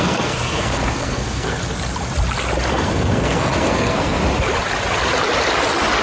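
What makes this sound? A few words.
waves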